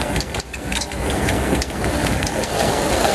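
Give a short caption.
Freight train of autorack cars rolling past close by: a steady rumble of wheels on rail with scattered clicks over the rail joints.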